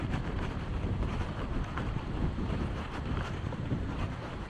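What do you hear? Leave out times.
Wind buffeting the microphone as a steady low rumble, over the wash of sea waves on the shore.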